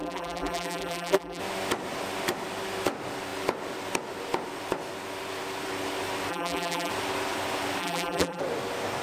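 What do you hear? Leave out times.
Heavy meat cleaver chopping roast pork on a thick round wooden chopping block.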